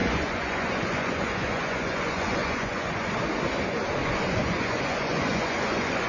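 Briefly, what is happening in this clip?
Steady, loud rushing noise of a heavy hailstorm, hail and rain pelting a street.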